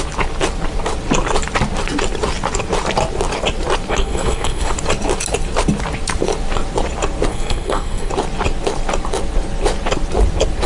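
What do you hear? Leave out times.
Close-miked chewing and mouth sounds of someone eating egg fried rice, with occasional sharp clicks and scrapes of a metal spoon against a steel wok.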